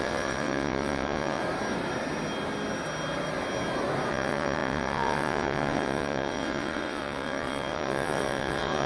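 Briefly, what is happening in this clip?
eufy HomeVac S11 Lite cordless stick vacuum running with its floor brush on a rug: a steady rushing suction hiss with a high, even motor whine.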